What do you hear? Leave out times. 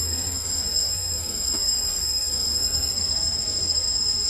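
Insects trilling steadily in two high, unbroken tones, with a low hum underneath.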